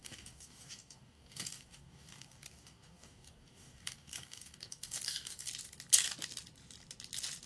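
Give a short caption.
Trading card pack wrapper crinkling and tearing as a pack is opened, with light clicks of cards being handled.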